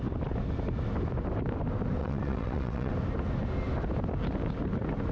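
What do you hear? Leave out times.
Steady road and engine noise of a car driving fast, with wind buffeting the microphone.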